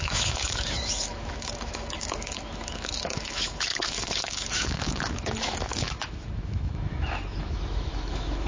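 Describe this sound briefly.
Car tyre rolling over and crushing brittle objects.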